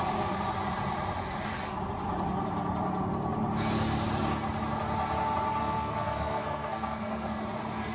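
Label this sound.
flame jet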